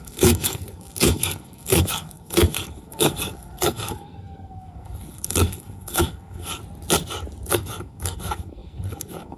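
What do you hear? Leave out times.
Knife chopping fresh green herbs on a wooden cutting board.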